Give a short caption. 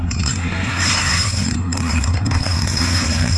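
Star-drag baitcasting fishing reel clicking and whirring steadily as a hooked carp is played. The drag is set loose to protect droppers tied with 0.25 mm nylon.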